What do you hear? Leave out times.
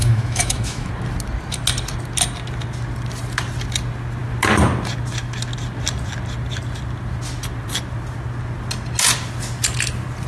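Steel wrenches clicking and clinking against the collet nut of an ultrasonic milling tool head as it is worked loose or tight.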